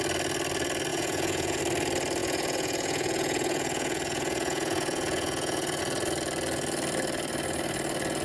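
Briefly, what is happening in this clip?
Small Stirling engine running steadily at speed on an HHO (oxyhydrogen) flame and spinning a tiny DC motor used as a dynamo. It makes an even mechanical whir with a steady hiss over it.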